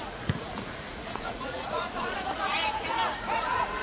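A single sharp thud about half a second in: a goalkeeper's kick striking the football. Shouting voices carry across the pitch.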